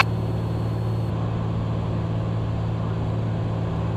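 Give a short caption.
Cessna 182T's six-cylinder Lycoming engine and propeller in flight, a steady low drone heard in the cabin.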